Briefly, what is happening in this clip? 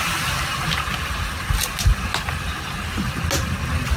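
Sauce simmering in a wok on a portable gas stove, a steady faint bubbling hiss, with scattered sharp taps of a knife on a wooden cutting board.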